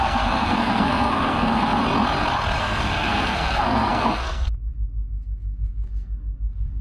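Electric variable-speed buffer running with a white polishing pad against a plastic headlight lens on the final polishing pass: a loud, steady whir that cuts off about four and a half seconds in.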